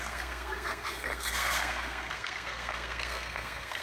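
Ice hockey skate blades carving and scraping on rink ice, with a louder scrape about one and a half seconds in and scattered sharp clicks, over a steady low rumble.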